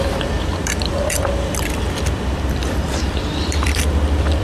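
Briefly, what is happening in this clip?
A person eating enfrijoladas: chewing, with a utensil clicking and scraping against a plate as the food is cut and picked up. Several sharp clicks come at irregular moments over a low steady hum.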